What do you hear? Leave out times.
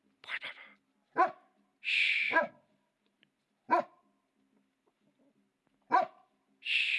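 A dog barking: about eight separate single barks.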